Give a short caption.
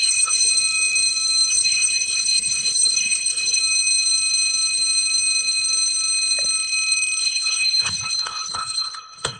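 Alarm pocket watch's built-in alarm ringing.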